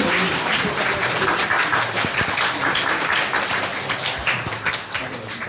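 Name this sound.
applause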